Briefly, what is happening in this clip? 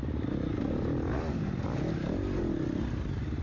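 Dirt bike engine revving up and down continuously at race pace, its pitch rising and falling again and again, heard up close from the bike itself.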